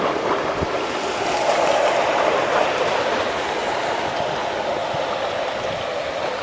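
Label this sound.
swimming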